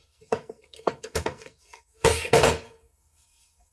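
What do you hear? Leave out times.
Small metal clicks and knocks as a washer and the retaining parts are fitted into a motorcycle brake master cylinder with pliers.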